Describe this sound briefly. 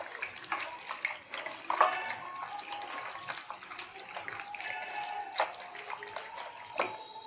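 Goat intestines being scrubbed by hand in water with rock salt and turmeric in a steel bowl: faint wet squelching and sloshing with many small irregular clicks.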